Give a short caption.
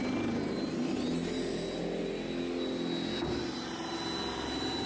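DeWalt cordless drill running steadily with a high motor whine, drilling holes in a car hood for hood pins.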